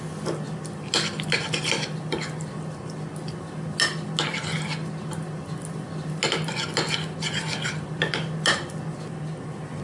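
Metal cutlery clinking and scraping against dishes: scattered sharp clinks, often in quick pairs, the loudest a ringing clink right at the start, over a steady low hum.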